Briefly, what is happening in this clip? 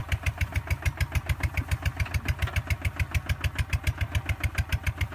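Two-wheel walking tractor's single-cylinder diesel engine running steadily under load while plowing wet rice-field mud with cage wheels, a rapid, even exhaust beat that does not change.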